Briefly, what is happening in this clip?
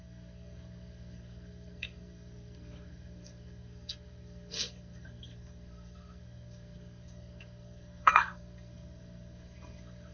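Metal spoons and chopsticks clinking against small metal bowls and pans during a meal.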